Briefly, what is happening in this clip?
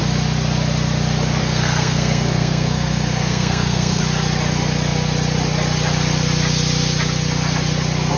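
Pressure washer running steadily, its undercarriage spray bar hissing as it blasts water onto wet pavement and the underside of a zero-turn mower deck, with a steady low hum beneath the spray.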